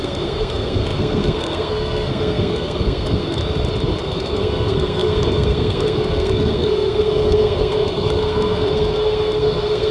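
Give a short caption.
Airbus A330 airliner's twin jet engines running steadily as it taxis along the runway.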